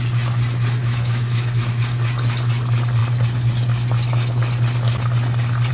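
A pot of fish with garlic and onions simmering in vinegar for inun-unan, giving faint scattered bubbling ticks over a steady low hum.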